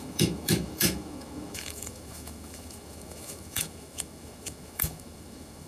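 Sharp metal-on-metal clicks as steel pliers work on small brass lighter parts held in a vise. Three come in quick succession in the first second, and two more follow a few seconds later, with faint ticks between.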